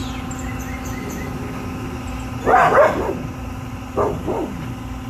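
A dog barking a few times in short calls, loudest a close pair about halfway through, with a steady low hum underneath.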